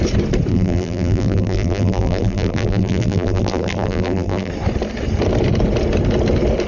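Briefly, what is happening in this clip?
Santa Cruz Heckler e-mountain bike riding fast down a dirt singletrack: a steady low rumble of wind on the microphone and tyres on dirt, with frequent sharp clicks and rattles from the bike over bumps.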